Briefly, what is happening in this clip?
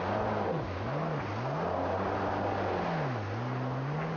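Kawasaki SX-R 1500 stand-up jet ski's four-stroke four-cylinder engine and jet pump running under way.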